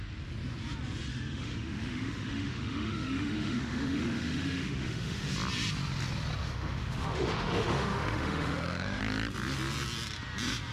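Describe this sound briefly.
Several dirt bike engines revving hard and accelerating away from a race start, their pitch climbing and dropping through the gears.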